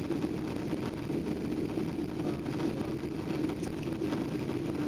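Jet engine and airflow noise inside an airliner's passenger cabin during the climb after takeoff: a steady, unbroken drone with its weight in the low middle.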